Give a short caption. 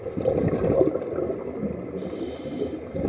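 Scuba diver breathing through a regulator.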